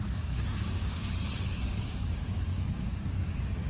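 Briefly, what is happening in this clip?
Car traffic on wet pavement, a steady hiss of tyres over a low rumble.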